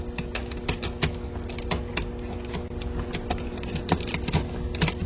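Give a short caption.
Rapid, irregular small metal clicks and taps as the parts and screws of a Rochester Quadrajet carburetor are handled, while a forgotten top screw is taken out. A faint steady hum runs underneath.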